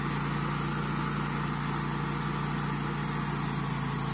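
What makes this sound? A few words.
sawmill engine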